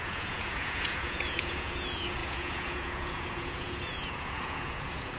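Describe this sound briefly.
Outdoor nest-cam ambience: a steady hiss with a low rumble, and short, high, falling bird chirps, about six of them scattered through.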